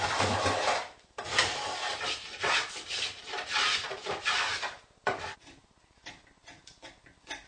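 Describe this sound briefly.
Spokeshave shaving a wooden canoe paddle blank.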